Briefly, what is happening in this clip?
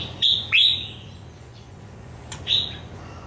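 Caged bulbuls (merbah lekir) calling.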